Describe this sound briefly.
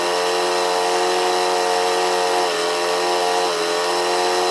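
A motor-driven machine running with a steady hum whose pitch sags now and then.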